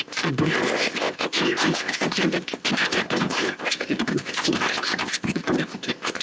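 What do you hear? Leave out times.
Tornado-force wind hurling debris and rain against a car, a dense, rapid rattle of impacts on the body and windshield over rushing wind.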